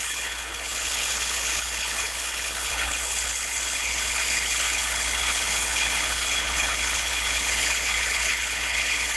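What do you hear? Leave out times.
Narrow-belt sander running and sanding a wooden tool handle, a steady machine whir with a gritty grind.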